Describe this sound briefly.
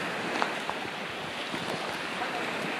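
Surf washing onto a sandy beach.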